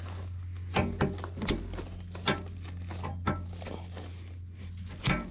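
Steel hydraulic quick-connect couplers being pushed together and seated on a compact track loader's auxiliary port: a series of sharp metallic clicks and clacks, the loudest about five seconds in, over a steady low hum.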